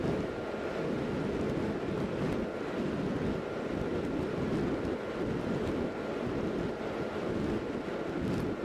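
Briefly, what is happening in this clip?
Wind buffeting the microphone of an RC flying wing's onboard camera in fast flight, a loud, steady, fluttering rush, with the faint steady whine of the electric motor and propeller beneath it.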